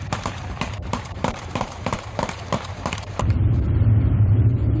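Guns fired into the air in a ragged volley: about a dozen sharp shots at uneven intervals, cutting off about three and a half seconds in. A steady low rumble follows.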